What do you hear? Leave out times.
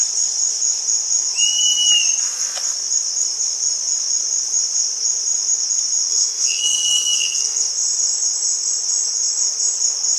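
A steady, high-pitched insect trill, pulsing fast.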